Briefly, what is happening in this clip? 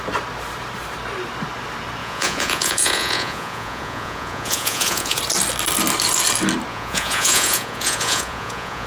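Loose plastic Lego pieces clattering and clicking against each other and the wooden tabletop as a hand rummages through and spreads the pile.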